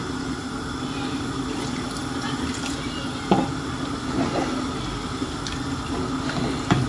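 Fish curry simmering in a pot on a gas stove: a steady bubbling hiss, with a couple of faint knocks about three and a half and six and a half seconds in.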